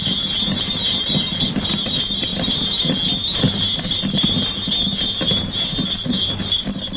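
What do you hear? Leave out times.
Bullock cart rolling along.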